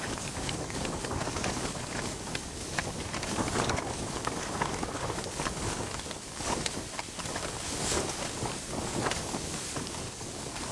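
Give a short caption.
Storm wind buffeting a tent, heard from inside: a loud, continuous rush with the tent fabric flapping and snapping sharply over and over.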